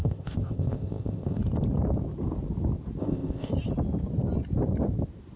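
Wind buffeting a phone microphone: a loud, irregular low rumble with uneven gusty surges, easing off near the end.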